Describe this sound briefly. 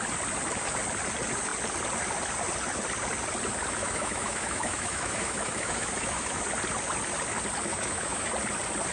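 Steady rushing of a flowing stream, with a fine, even splashing hiss that holds constant throughout.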